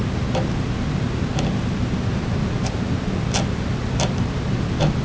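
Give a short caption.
Pen nib clicking against paper in short inking strokes.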